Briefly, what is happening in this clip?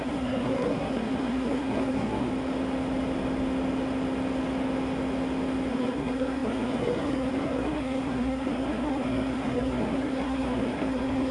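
A steady machine drone: one constant hum with a fainter overtone, over an even rushing hiss, unchanging in level.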